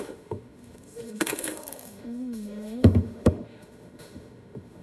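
Clinks and knocks of small hard objects handled close to the microphone, with a brief rushing hiss about one and a half seconds in and two loud thumps about three seconds in.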